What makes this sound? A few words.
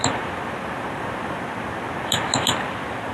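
computer mouse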